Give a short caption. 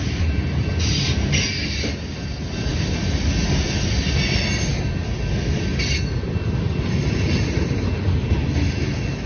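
Freight train rolling past on the Tehachapi Pass: a steady, loud low rumble of the cars on the rails, with high-pitched wheel squeal that comes and goes and a few sharp clicks.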